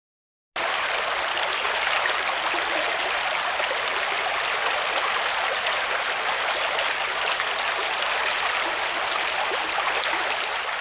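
Shallow, low-water stream rippling over stones, a steady rush of running water that cuts in abruptly about a second in.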